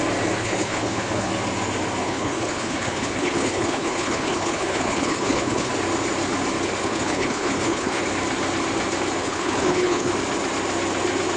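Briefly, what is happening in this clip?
Car engine idling steadily during engine diagnostics.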